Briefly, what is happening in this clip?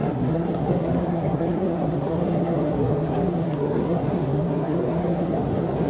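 Airliner cabin noise in flight: a loud, steady rush of engine and airflow noise with a low, even drone underneath.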